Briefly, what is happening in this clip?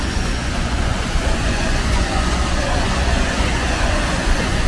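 City street traffic noise: a steady hum of passing vehicles.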